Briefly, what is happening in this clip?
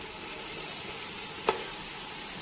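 Sliced onions sizzling in oil in an aluminium pot, frying slowly because the gas flame is low, with a couple of sharp clicks of a steel spoon against the pot.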